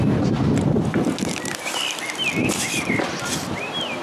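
Close-up eating sounds: biting and chewing a chicken gyro in pitta, with its paper wrapper rustling, loudest in the first second and a half. A bird chirps several times in the background in the second half.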